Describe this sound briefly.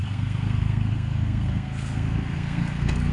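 Auto-rickshaw's small engine running, heard from inside the open passenger cabin as a low rumble. Its pitch rises a few times as it pulls away and accelerates through the gears, and it eases off a little later on.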